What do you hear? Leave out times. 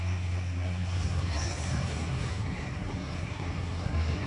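Diesel engine of a loaded dump truck running steadily at low speed as the truck maneuvers on a dirt lot, a constant low hum.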